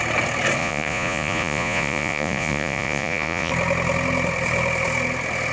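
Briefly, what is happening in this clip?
A machine running steadily, engine-like, with a constant high whine over a low chugging.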